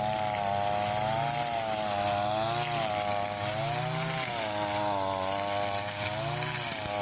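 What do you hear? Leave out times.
Shindaiwa 2620 string trimmer's two-stroke engine throttled up and running hard.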